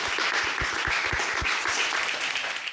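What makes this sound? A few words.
applause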